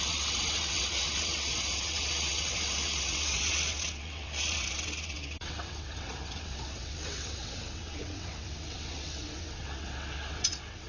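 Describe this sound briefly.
Construction-site background noise: a steady low hum and a broad hiss.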